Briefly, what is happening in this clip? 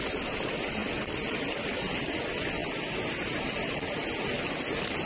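Steady rushing of a forest stream, with a few faint clicks scattered through it.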